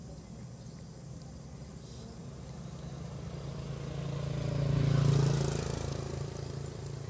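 A motor vehicle passing by: its engine grows louder to a peak about halfway through, then fades away.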